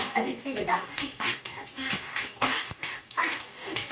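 A baby's excited squeals and babbling mixed with a woman's voice, with sharp slaps of palms on a tiled floor as they crawl quickly.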